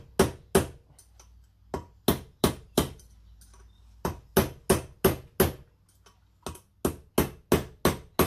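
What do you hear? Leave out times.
Copper hammer tapping a punch to drive a wheel bearing race out of a Land Rover Defender hub.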